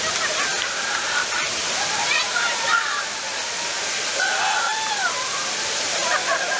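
A man-made flash flood: a torrent of water rushes down the set and splashes against the ride vehicle's windows in a loud, steady rush.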